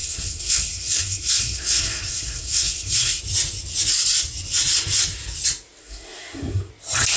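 Victorinox Chinese cleaver stroked back and forth on a sharpening stone, a light rhythmic scraping at about two to three strokes a second that stops about five and a half seconds in. The blade is being thinned, with almost no pressure, removing metal behind the edge. A louder noise follows near the end.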